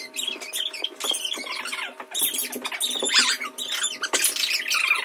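A soft, pumpkin-filled dough log being handled with rubber-gloved hands and laid onto an oiled baking tray. It makes close-miked sticky crackling and squishing, many quick small clicks in a row.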